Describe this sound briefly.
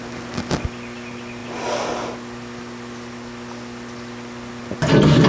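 Used band-saw coolant trickling faintly from a sheet-metal catch can through a funnel into a plastic jug.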